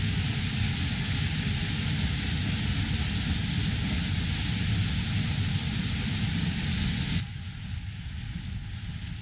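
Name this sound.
machinery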